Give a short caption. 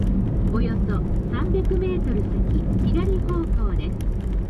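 A car driving slowly on a paved road, its engine and tyre noise a steady low rumble.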